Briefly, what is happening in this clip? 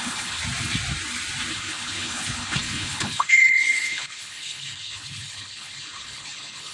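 Horizontal metal-cutting band saw sawing through a thick round steel bar.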